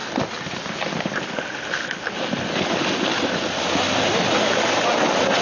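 Ford Explorer SUV coming slowly down an icy, snow-covered track toward the microphone; its engine and tyres grow louder toward the end. There is wind on the microphone and scattered crunches of snow underfoot.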